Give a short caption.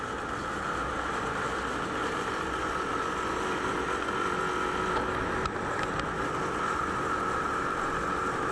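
Motorcycle riding at steady expressway speed, heard from an on-board camera: engine running with heavy wind and road noise, steady throughout with a constant whine in it.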